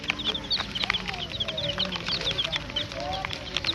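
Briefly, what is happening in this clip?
A basketful of baby chicks peeping continuously, many short high cheeps overlapping.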